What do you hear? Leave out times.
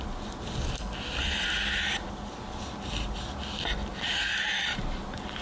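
Kitchen knife cutting a peeled orange into segments on a wooden cutting board: soft scratchy slicing through the flesh and membranes comes in several short strokes, with a few sharp taps of the blade on the board.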